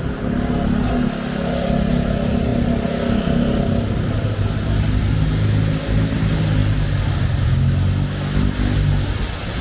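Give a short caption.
Traffic on a rain-wet city road.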